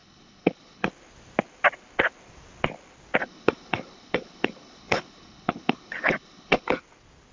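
Irregular short, sharp clicks and taps, about two or three a second, with dead silence in between.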